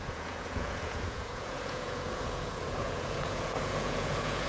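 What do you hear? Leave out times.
Suzuki Grand Vitara's 1.9 DDiS turbodiesel engine running as the SUV comes closer on a gravel road, growing louder.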